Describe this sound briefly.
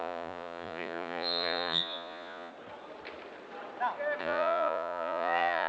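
Wheelchair rugby play on a hardwood gym floor: the ball bouncing, wheelchair tyres squeaking briefly as players turn and push, and a couple of sharp knocks, under players' and spectators' voices.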